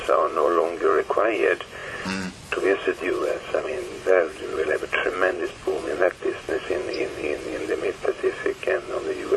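Speech only: a person talking continuously, the words not made out by the recogniser.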